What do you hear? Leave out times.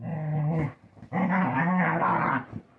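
Two dogs, one of them a Cretan hound, growling in rough play-fighting.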